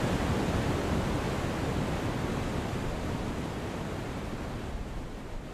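Androscoggin River in flood after a heavy storm, its whitewater rushing with a steady, even roar that slowly fades away toward the end.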